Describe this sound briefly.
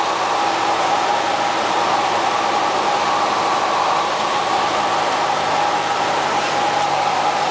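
Piston engine and propeller of a light single-engine airplane droning steadily inside the cockpit, with rushing airflow, during the final approach to landing.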